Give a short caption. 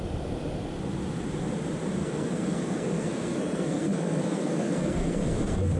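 Wind buffeting the microphone: a low, uneven rumbling rush that builds gradually in loudness.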